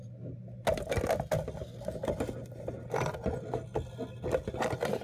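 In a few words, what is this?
microwave oven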